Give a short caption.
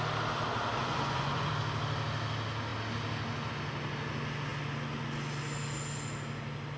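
Diesel-hauled freight train passing, a DF200 diesel locomotive with its wagons.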